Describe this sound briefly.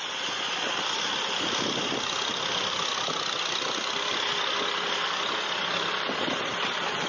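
Tractor engine running steadily.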